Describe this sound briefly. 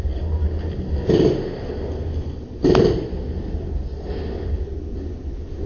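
Low rumble of wind and handling on the microphone of a moving, hand-carried camera.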